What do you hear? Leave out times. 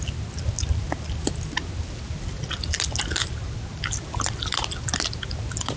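Coyote chewing and crunching on deer bones and gut-pile scraps: irregular sharp cracks and wet chewing.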